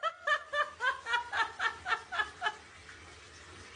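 High-pitched giggling: a quick run of short pitched bursts, about five a second, that stops a little under three seconds in and leaves only a faint even background.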